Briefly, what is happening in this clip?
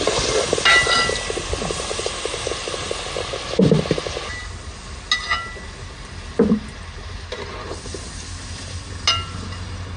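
Food-preparation handling sounds: stirring and utensils working in a pot or dish, with liquid sounds.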